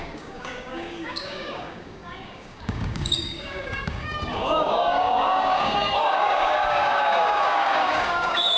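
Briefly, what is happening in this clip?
A basketball being dribbled on an indoor hardwood court, with sharp bounces and short high sneaker squeaks. Spectators shout and cheer in three loud bursts as points are scored.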